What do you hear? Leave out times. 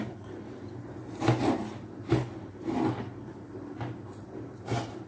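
Kitchen knife chopping red bell pepper on a plastic cutting board.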